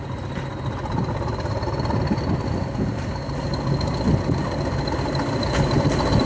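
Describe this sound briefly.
Two Class 20 diesel locomotives working in multiple, approaching and passing close by, their English Electric engines running with a steady high whistle over the engine note. They grow steadily louder to a peak as they pass, with a few sharp clicks of wheels over the rail joints.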